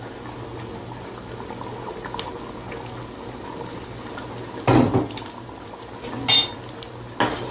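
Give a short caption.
A metal slotted spatula stirring a thick mutton and lentil stew in a large aluminium pot, clinking and scraping against the pot.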